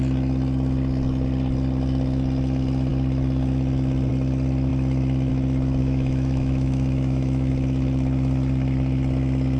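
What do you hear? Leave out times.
Small boat's outboard motor idling with a steady low hum.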